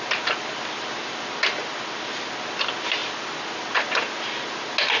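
Keys of a Commodore VIC-20 keyboard pressed one at a time while an AT modem command is typed: faint, separate clicks, a few in quick pairs.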